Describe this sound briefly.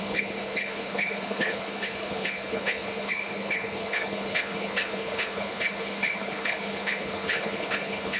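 Tool post grinder's electric motor and small grinding wheel running with a steady hum while grinding the inside of hardened three-jaw lathe chuck jaws.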